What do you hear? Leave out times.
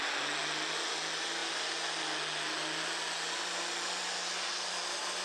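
International Harvester 1066 farm-stock pulling tractor's turbocharged six-cylinder diesel running flat out under the load of the weight sled, with a high turbo whine over the engine.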